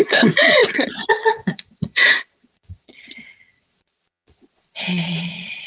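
A woman's speech trailing off, a short breath, then a pause and a brief sighing hum near the end.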